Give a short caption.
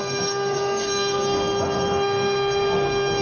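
HSD electric spindle of a CNC router running at constant speed with a steady high-pitched whine while its bit routes grooves into a wood panel. Under the whine is a rushing cutting noise that swells and eases as the head moves along the board.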